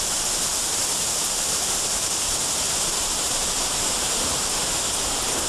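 Steady outdoor background hiss, high-pitched and even, with no distinct animal calls or hoofbeats standing out.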